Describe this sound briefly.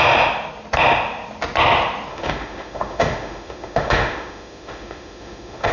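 Kitchen knife chopping walnuts on a wooden cutting board.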